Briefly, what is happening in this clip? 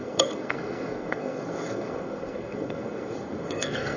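Metal fork clinking and scraping against a plate of food: a few sharp clinks.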